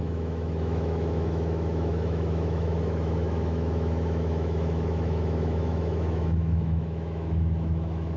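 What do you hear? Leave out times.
Small private airplane's engine and propeller droning steadily in cruise, heard inside the cabin.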